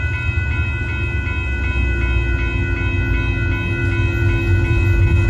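Railroad crossing warning bells ringing in quick, even strokes over a low rumble that grows louder near the end as a Union Pacific diesel train approaches the crossing.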